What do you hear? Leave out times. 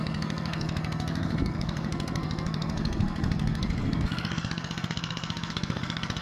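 Single-cylinder diesel engine of a công nông (two-wheel tractor pulling a loaded trailer) running steadily with a fast, even thump.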